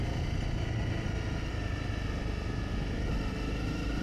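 Honda CRF250 Rally's single-cylinder engine running steadily as the bike cruises along a dirt track.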